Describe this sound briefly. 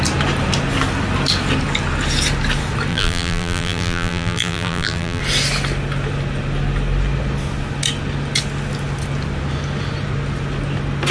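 Eating rice by hand from a stainless-steel plate: fingers scraping and tapping on the metal in scattered sharp clicks, with wet chewing, over a steady low hum.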